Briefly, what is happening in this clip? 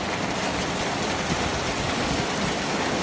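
Heavy tropical downpour, with rain pouring down and water streaming off a roof edge.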